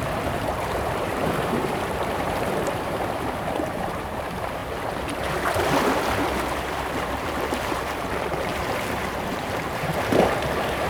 烏石鼻, Taiwan - the waves and Thunder
Sound of the waves, Thunder sound
Zoom H2n MS +XY